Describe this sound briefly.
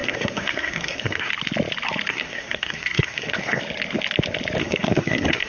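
Underwater sound over a coral reef: a steady wash of water noise with many fast crackling clicks.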